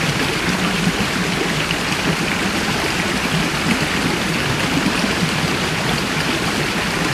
Mizarai, Lithuania, little river flows into Nemunas
some little river running into the biggest lithuanian river Nemunas